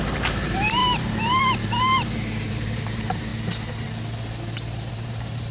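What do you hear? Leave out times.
Baby long-tailed macaque giving short high squeaky calls, each rising and falling in pitch, in quick runs of two or three, repeated several times.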